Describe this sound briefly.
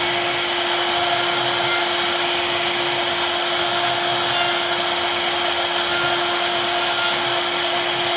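CNC router spindle running steadily with a constant whine while its bit carves a relief pattern into a wooden panel, the cutting noise mixed in.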